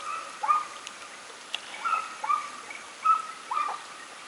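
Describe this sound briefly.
Distant hounds baying in a broken series of short calls, each falling in pitch, on a hare's trail.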